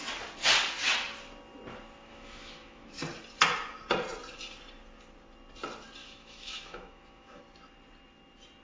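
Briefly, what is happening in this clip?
Metal pot clattering and a wooden spoon scraping cooked quinoa out of a stainless steel pot into a Thermomix's steel mixing bowl.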